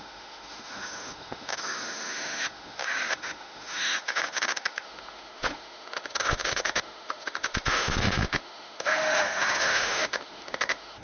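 Milwaukee M18 cordless driver running in a series of short stop-start bursts, its motor whine rising and falling, as it drives pan head self-tapping screws into the cab's metal floor.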